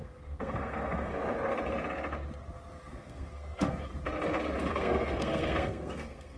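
Crawler crane's cable winch paying out in two spells of about two seconds each, a mechanical rattle over the low running of a diesel engine, with a single knock between them.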